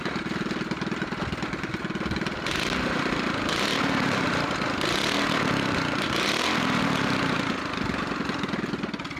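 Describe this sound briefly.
Honda GX200-clone single-cylinder four-stroke engine, built with a GX160 head, rod and flywheel, running through a short open exhaust pipe. It runs steadily with several short louder bursts.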